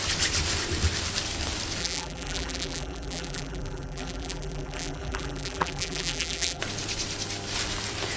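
Hands rubbing together with alcohol hand gel for hand hygiene: a faint, continuous scratchy rubbing of skin on skin.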